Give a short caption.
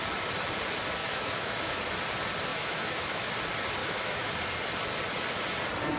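MV Agusta Brutale 1090RR's inline-four, with the dB killer fitted in its exhaust, running hard on a chassis dyno.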